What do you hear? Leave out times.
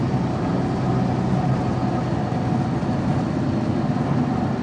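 Sanitation salt spreader truck running steadily while plowing snow, heard from inside the cab as a constant low drone.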